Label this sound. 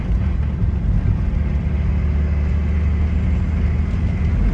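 car engine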